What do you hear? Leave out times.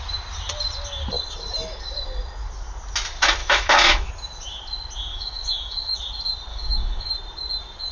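Steel foundry tools knocking and clinking against a metal tray and crucible.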